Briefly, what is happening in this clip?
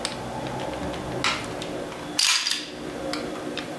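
Stainless Ruger SR1911 pistol's slide being pulled back and locked open by hand.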